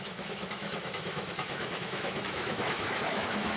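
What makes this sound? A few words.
steam train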